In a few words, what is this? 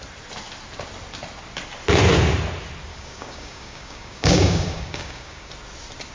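breakfall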